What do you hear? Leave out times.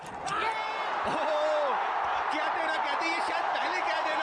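Cricket stadium crowd cheering a wicket.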